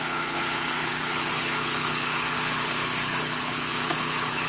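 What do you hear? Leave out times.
An engine running steadily at idle: a constant hum with several fixed tones that does not change.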